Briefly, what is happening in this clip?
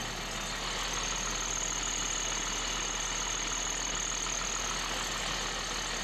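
Caterpillar C7 inline-six diesel engine of a rear-engine bus idling steadily, heard close up at the open engine compartment.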